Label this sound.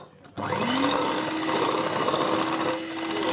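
hand mixer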